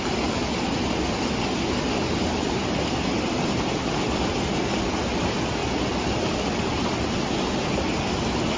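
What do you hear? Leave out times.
Mountain stream rushing steadily over rocks and spilling through a small rapid into a pool.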